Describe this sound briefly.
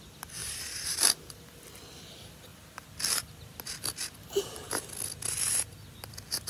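Sidewalk chalk scraping over a hard ground surface in short, irregular drawing strokes, with light clicks and taps in between.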